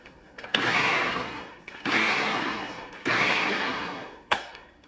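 Food processor pulsed three times in quick succession, each pulse about a second long, chopping a full bowl of sausage chunks, mushrooms and onion down. A single sharp click follows near the end.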